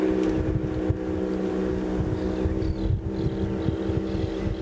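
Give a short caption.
An engine running steadily at an even pitch, with gusts of wind buffeting the microphone.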